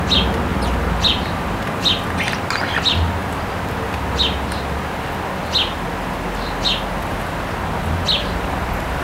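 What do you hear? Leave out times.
Garden birds chirping.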